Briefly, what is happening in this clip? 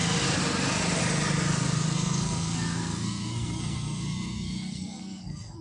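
A motor vehicle engine running steadily with a low rumble.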